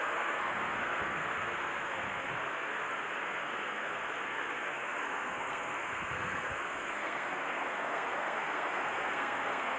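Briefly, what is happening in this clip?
Steady rush of water pouring from a culvert outlet into a concrete channel.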